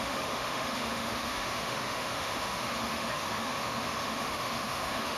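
Volvo truck's diesel engine idling steadily, with an even drone, while its raised tipper body is lowered.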